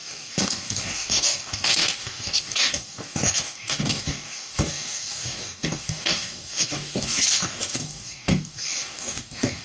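Irregular short bumps, rustles and rubbery squeaks of inflated balloons being knocked about and squashed on a bed by a small child.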